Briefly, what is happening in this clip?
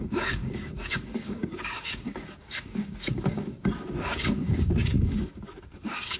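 Hand plane shaving the edge of a wooden casement sash in about a dozen quick scraping strokes. The sash is being trimmed to fit its frame.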